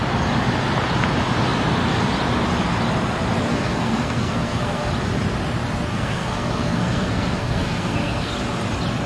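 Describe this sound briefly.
Steady low rumble of distant motor traffic with an even hiss over it.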